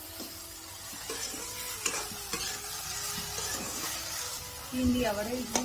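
Sliced okra sizzling in oil in a black iron wok, stirred with a metal spatula that scrapes and knocks against the pan now and then. A louder wavering pitched sound comes in about four and a half seconds in and lasts over a second.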